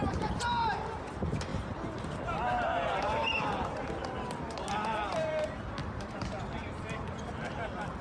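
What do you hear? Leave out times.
Volleyball being played on an outdoor asphalt court: occasional sharp thuds of the ball being hit and bouncing, with players and onlookers calling out in two stretches of shouting.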